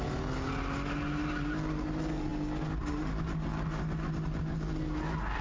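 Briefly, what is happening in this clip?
BMW E36 drift car heard from inside the cabin: the engine's revs climb and drop over and over while sliding sideways.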